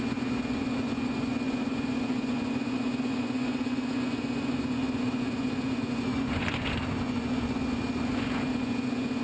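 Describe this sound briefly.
TBS Discovery multicopter's motors and propellers droning in flight, a steady hum that shifts slightly in pitch, heard from the camera on board.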